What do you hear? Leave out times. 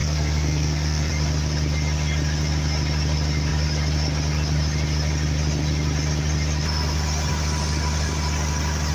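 Cummins turbocharged diesel generator engine running steadily, with its turbocharger and exhaust manifold glowing red hot.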